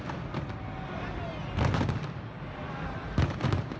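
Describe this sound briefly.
Fireworks display.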